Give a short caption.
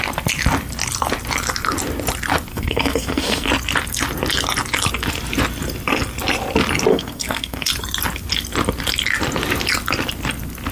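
Close-miked eating of raw dohwa shrimp: wet, sticky chewing broken by many sharp clicks and smacks.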